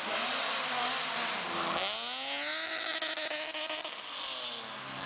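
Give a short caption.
Drift car's engine revving hard, its pitch climbing and dropping again and again with the throttle, over the squeal and scrub of the rear tyres sliding sideways through the corners.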